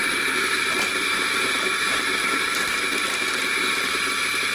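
MiiCoffee DF54 54 mm flat-burr espresso grinder with its 150 W motor switching on just after the start and grinding a 16 g single dose of coffee beans: a steady motor whine over the grainy sound of beans going through the burrs.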